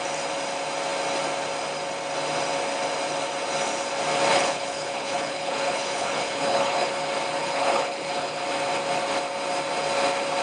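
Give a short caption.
CNC milling machine running steadily while thread-milling a small four-start worm gear: a continuous machine whine over a whirring hiss.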